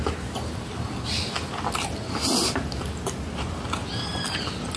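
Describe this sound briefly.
Eating sounds.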